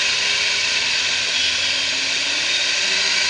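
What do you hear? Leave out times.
Motorcycles riding in a group, heard from the rider's own bike: a steady rushing hiss of wind and road noise, with engines faintly rising and falling in pitch underneath. A handful of brief louder bursts stand out above the hiss.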